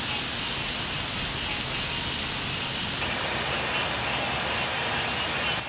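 Crickets chirping in a steady chorus: one continuous high-pitched trill over a faint hiss.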